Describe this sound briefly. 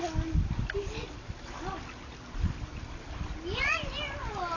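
A child swimming and kicking in a pool, making splashing water sounds.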